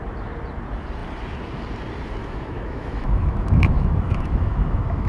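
Steady low rumble of outdoor background noise, growing louder about halfway through, with a few faint clicks.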